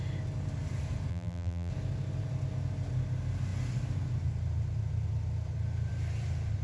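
Polaris General XP 4 1000 side-by-side's engine running at low speed, heard from inside its cab as a steady low drone.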